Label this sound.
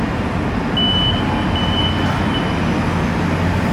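port machinery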